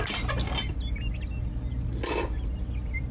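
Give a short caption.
Wet concrete mix being poured from a small tin bucket and scraped and patted out by hand, with frequent small clicks and taps of the bucket over a steady low hum.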